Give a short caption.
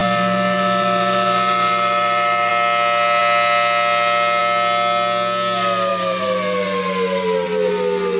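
Thunderbolt 1000T rotating outdoor warning siren sounding a steady alert tone.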